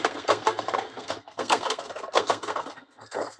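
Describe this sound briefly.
General Electric top-load washer started through a bypass toggle switch, agitating with a loud, irregular clatter over a low motor hum. The clatter comes from the agitator, which has come loose and knocks about.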